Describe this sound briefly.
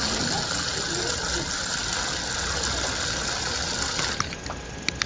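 Small DC motor of a homemade toy tractor running with a steady high whir as it drives the rear wheels through sand.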